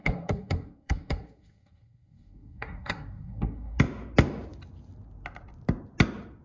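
Mallet striking a steel punch to drive the coil spring of a classic Porsche Recaro seat hinge into place. A quick run of about six sharp taps comes first, then about a second's pause, then slower, spaced strikes.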